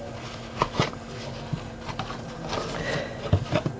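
Handling sounds of cardstock and a fabric soft toy: faint rustling with a few light clicks and taps scattered through.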